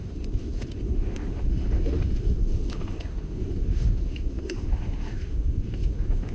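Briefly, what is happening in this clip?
Choppy river water slapping against an inflatable canoe's hull as it is paddled: a steady low rumble with a few light splashes.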